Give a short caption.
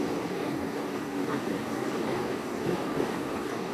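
Steady running rumble heard inside a moving New York City Subway car, an R46, riding the rails.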